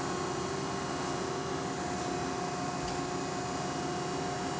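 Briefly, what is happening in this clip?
Hydraulic power unit of a Selco 72-inch high-density downstroke baler running with a steady hum and whine.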